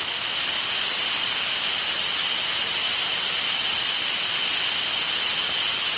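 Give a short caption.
Steady rushing wind noise on a camera mounted low on a moving motorcycle, with a constant high hiss over it.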